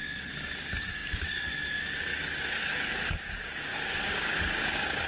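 Helicopter turbine whine and rotor noise heard on board: a steady high whine over a loud rushing noise, with a few low knocks, the sharpest about three seconds in.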